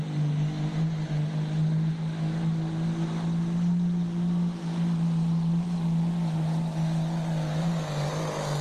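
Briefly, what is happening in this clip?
Diesel pickup engine, a Dodge Ram's Cummins straight-six, running at steady high revs under heavy load while pulling a sled, loud and held.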